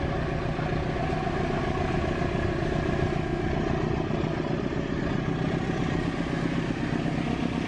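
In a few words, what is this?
diesel locomotive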